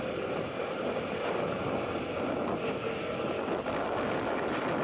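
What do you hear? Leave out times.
Motorbike riding at a steady speed: its engine hums evenly under a steady rush of wind and road noise.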